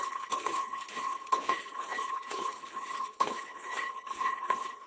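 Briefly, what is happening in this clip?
A spatula stirs and scrapes puffed lotus seeds (makhana) and curry leaves around a pan as they fry in a little oil, the seeds rattling and ticking against the pan in a steady fast run of clicks. A steady high hum runs underneath.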